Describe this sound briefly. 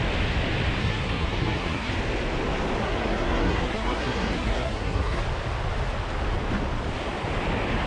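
Strong steady wind buffeting the microphone, mixed with the wash of waves on the water.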